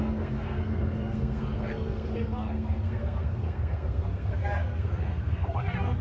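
A loud, steady low rumble with indistinct voices over it, muffled by fabric over the microphone.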